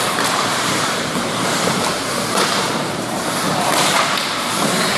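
Steady hiss of hockey skates scraping the ice of a rink during play, with a few sharp knocks, one about two and a half seconds in and another near four seconds.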